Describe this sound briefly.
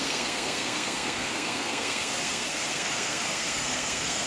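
Rushing water of a mountain stream, a steady, unchanging rush.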